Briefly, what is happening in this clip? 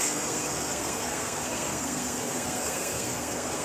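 Three-layer cast stretch film production line running: a steady loud mechanical hiss and hum with a high whine, and a short high beep repeating at a steady pace.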